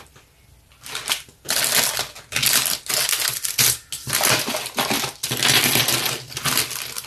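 Clear plastic jewelry bags and cardboard display cards crinkling and rustling as they are handled and shuffled on a table, in irregular bursts that start about a second in.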